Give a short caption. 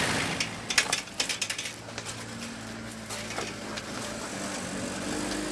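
Footsteps crunching on track ballast.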